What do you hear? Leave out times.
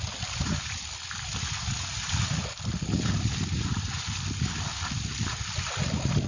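Water splashing and trickling as skeins of freshly dyed sheep's wool are rinsed and lifted by hand in a basin fed by a garden hose, over a steady low rumble.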